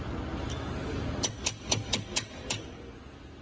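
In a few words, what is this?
hammer and punch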